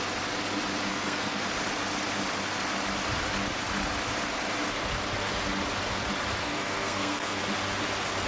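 Steady noise of a small motorboat under way: an even rush of wind and water with a faint, unchanging engine hum beneath it.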